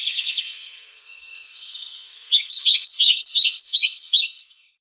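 Small songbirds singing: quick runs of short, high chirps, several a second, that soften about a second in and come back strongly about halfway through.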